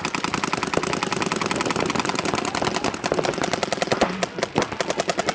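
Paintball markers firing in rapid, overlapping streams of shots: a fast, steady patter of pops many times a second.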